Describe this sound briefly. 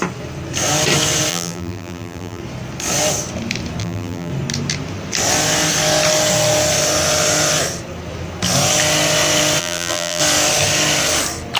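Electric immersion (stick) blender whipping a thick cream in a steel pot: a steady motor whine that stops and starts again several times.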